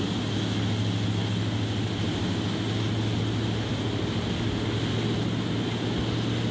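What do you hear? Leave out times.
SeaStreak high-speed ferry's waterjet drives running at speed: a steady low engine drone over the rushing, hissing spray of the jet wake.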